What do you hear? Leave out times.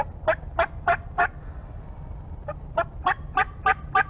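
Turkey yelping.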